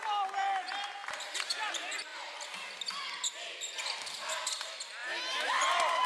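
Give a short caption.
Live basketball game sounds in a large, sparsely filled arena.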